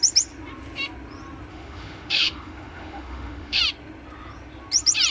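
Caged finches giving short, high calls. There is a quick run of three notes right at the start, single calls spaced through the middle, and a close cluster of calls near the end.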